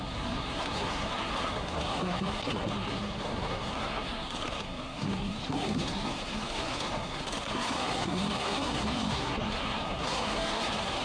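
Heavy rain drumming on a car, heard from inside the cabin, with soft thuds from the windscreen wipers every few seconds. About seven and a half seconds in, a lorry pulling alongside on the wet road adds a louder hiss that drops away abruptly a couple of seconds later.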